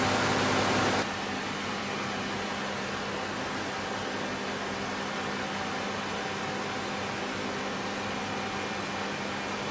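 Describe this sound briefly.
Steady machinery hum and rush of air, with a constant low drone, typical of the air-conditioning and equipment running in a hangar.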